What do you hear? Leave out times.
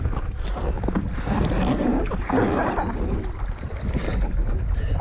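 Wind buffeting the microphone of a camera on an inflatable stand-up paddleboard, a steady low rumble, with choppy lake water slapping and splashing irregularly against the board.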